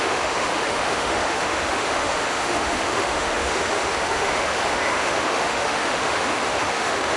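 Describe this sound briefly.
Cascading water of a waterfall rushing steadily, an even hiss that does not change.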